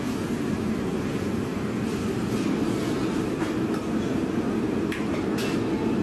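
Steady roar of a commercial gas wok range and its extraction hood, with a few sharp metal clanks as a large wok is tossed and scraped with a ladle.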